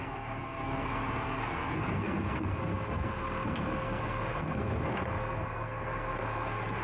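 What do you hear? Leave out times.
Side-loading garbage truck's engine running steadily at idle, with scattered knocks and clatter from its lifting arm and the wheelie bins.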